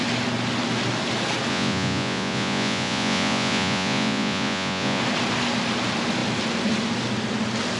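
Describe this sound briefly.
Wake water rushing and churning along a boat's hull over the steady hum of twin Mercury Verado V8 outboards at trolling speed.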